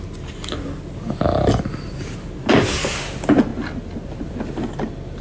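Handling of a trading card in a rigid clear plastic holder: faint rustles and light taps, then a sharp plastic clack about two and a half seconds in as the holder is set into its stand, and a lighter knock a moment later.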